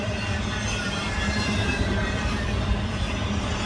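Intermodal freight train of truck trailers on flatcars rolling past: a steady rumble of wheels on rail, with thin high squeals from the wheels drifting slowly in pitch.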